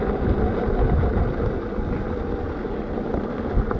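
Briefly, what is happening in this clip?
Electric scooter ridden over a rough dirt trail: a steady rumble of tyres and vibration, with wind on the microphone and a few sharp knocks from bumps.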